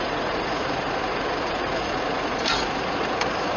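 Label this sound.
car engine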